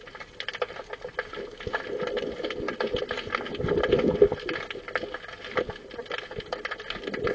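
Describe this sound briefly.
Underwater sound heard through a camera's waterproof housing.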